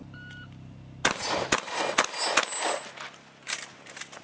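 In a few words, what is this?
shotgun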